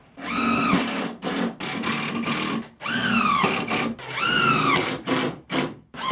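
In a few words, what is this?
drill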